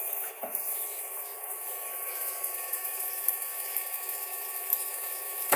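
Toy play sink's faucet running a thin stream of water into a soapy basin, with the steady whine of its small recirculating pump and water splashing as a macaque handles dishes in it. A small knock about half a second in and a louder sharp knock about five and a half seconds in.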